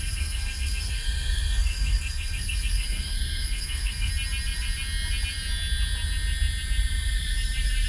Mínyì Road, Wugu District, New Taipei City - In the woods
New Taipei City, Taiwan, 3 July 2012